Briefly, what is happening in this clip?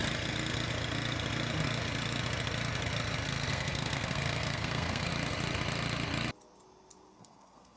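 An engine running steadily with a loud, even noise and a low hum.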